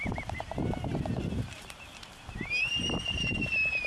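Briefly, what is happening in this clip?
Black-footed albatrosses in a courtship dance.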